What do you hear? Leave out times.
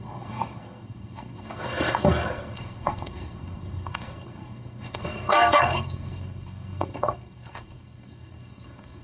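Hands handling a cardboard VR viewer, prying at its plastic lens covers: soft rustling with a few sharp clicks and clacks.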